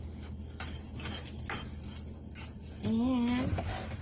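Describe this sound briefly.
Metal spoon stirring and knocking against a stainless steel saucepan of cooked rice, chicken and broccoli, with several separate clinks.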